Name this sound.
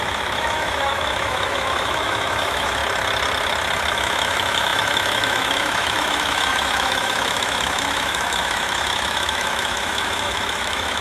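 diesel railcar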